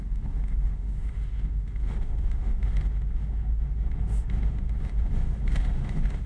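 Car driving slowly on a rough dirt road, heard from inside the cabin: a steady low rumble of engine and tyres on the unpaved surface, with a few brief knocks from the bumps.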